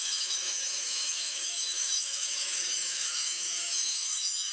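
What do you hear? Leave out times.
Angle grinder with a flap disc grinding a steel blade: a steady, loud hiss of abrasive on metal over the motor's whine.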